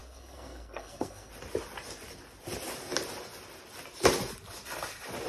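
Cardboard parcel being handled and opened: scattered light taps and rustles of cardboard, with one sharper knock about four seconds in.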